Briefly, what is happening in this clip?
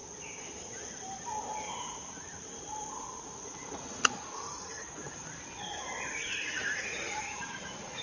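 Forest ambience: a steady, high, pulsing insect drone with scattered short chirps throughout.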